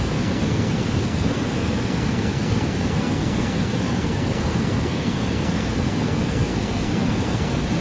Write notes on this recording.
Fluss angeschwollen wegen starkem Regen in Selva